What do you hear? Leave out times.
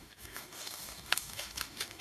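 Close-up eating sounds of grilled spiced duck: irregular crunching, chewing and tearing of the roasted meat and skin, with many small sharp clicks and crackles.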